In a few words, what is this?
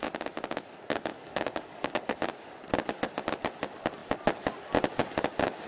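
fireworks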